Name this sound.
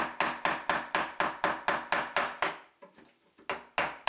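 chisel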